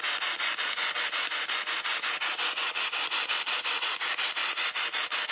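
Spirit box, a handheld radio sweeping through stations: loud radio static chopped into rapid even pulses, about seven a second.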